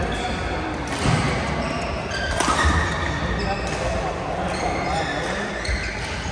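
Badminton hall sounds: rackets striking shuttlecocks, with a sharp hit about two and a half seconds in, court shoes squeaking on the floor, and players' voices in the background.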